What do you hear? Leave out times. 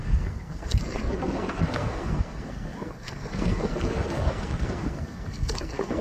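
Stand-up paddles stroking through calm river water: blades dipping and pulling with irregular splashes and drips, over a low rumble.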